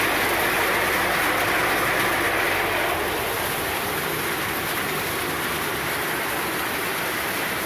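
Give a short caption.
Plastic-bottle crushing machine running with a steady, loud mechanical clatter as its rotor crushes plastic bottles.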